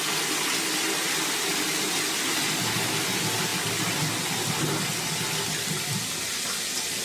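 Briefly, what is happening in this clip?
Toilet flushed by pulling the chain of a 1989 Shires Lynx high-level cistern.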